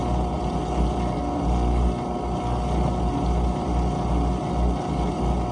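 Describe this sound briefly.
GE dishwasher running mid-cycle.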